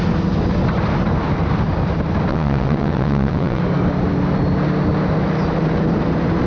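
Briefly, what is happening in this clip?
Motorcycle engine running at cruising speed, its pitch drifting gently up and down, under heavy wind rush and road noise on the bike-mounted microphone. The bike is a BMW K1300S with an inline-four.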